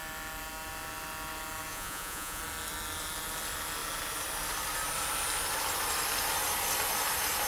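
H0-scale model MaK 400C diesel locomotive running past with a steady whine that fades as it moves away, followed by the rising rolling noise of its box wagons on the model track, with a single sharp click near the end.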